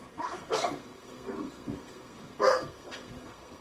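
American Bulldog giving a few short barks while playing, the loudest about two and a half seconds in.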